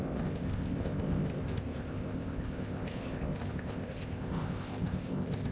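Steady low rumble of bus engines and road traffic, with a faint steady hum coming in near the end.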